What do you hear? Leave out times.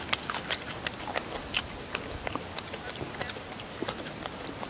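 A Barbary macaque biting and chewing a piece of sweet potato close by: a steady run of faint, quick, irregular clicks.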